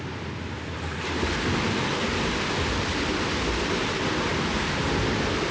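A swimmer splashing hard in a swimming pool, arms and kicking feet throwing up water; the splashing swells about a second in and eases off near the end.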